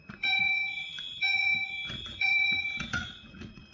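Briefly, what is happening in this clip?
Fire alarm system horns sounding the evacuation signal after a manual pull station is pulled. The beeps come in groups of three with a pause between groups.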